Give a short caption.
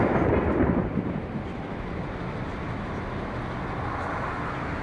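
Road traffic.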